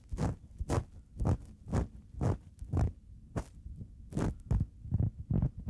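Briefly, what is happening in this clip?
Ear cleaning close to the ear.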